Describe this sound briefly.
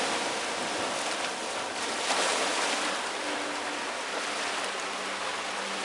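Small waves breaking and washing up the sand at the water's edge, the surf swelling and fading in repeated surges.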